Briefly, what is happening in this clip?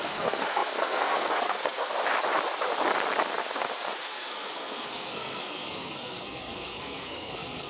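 A large waterfall pouring into a rock gorge.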